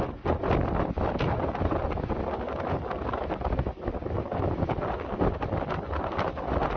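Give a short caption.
Strong storm wind gusting and buffeting the microphone, a heavy rumbling noise that swells and dips.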